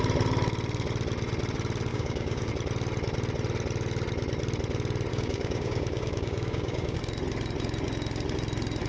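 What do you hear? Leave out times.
Grillo walk-behind tiller's 9 hp petrol engine running steadily under throttle.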